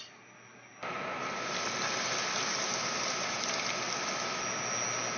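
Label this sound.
deep frying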